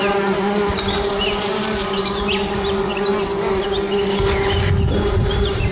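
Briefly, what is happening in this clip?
A crowd of solitary bees buzzing at their nest burrows in a sandy cliff face: a steady, many-voiced hum.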